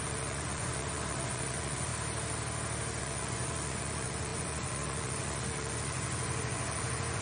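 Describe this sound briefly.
Hydraulic power unit of a scrap car-shell baler running steadily as its grab arm works, a constant low machine hum. Two brief metallic clanks stand out.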